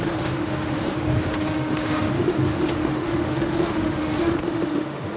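Wooden masher working softened boiled rice in an aluminium pot: soft scraping and mashing strokes with scattered small clicks over a steady rushing hum. A few sharp knocks of the wood against the pot come right at the end.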